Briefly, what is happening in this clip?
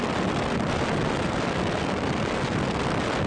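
Strong wind buffeting the microphone: a loud, steady rushing with no speech.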